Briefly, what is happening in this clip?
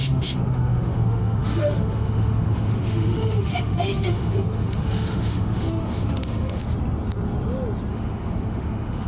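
Steady low road and engine rumble inside the cabin of a moving stretch limousine, with voices chattering now and then over it.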